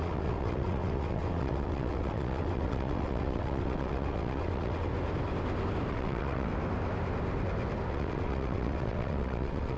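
Steady rumble of a vehicle on the move, road and engine noise with a strong low hum, unchanging throughout.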